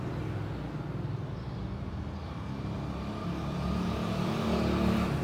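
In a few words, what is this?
vehicle engine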